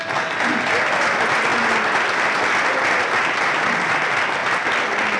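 Audience applauding, a loud dense clapping that starts suddenly and holds steady, with a few faint pitched notes underneath.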